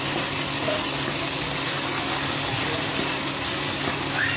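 Soaked sabudana (tapioca pearls) sizzling in hot oil in a non-stick kadhai while being stirred with a spoon, a steady frying hiss with a few faint clicks of the spoon against the pan.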